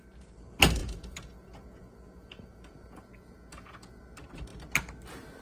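Light clicks and knocks of objects being handled, with one loud knock about half a second in and another sharp click near the end.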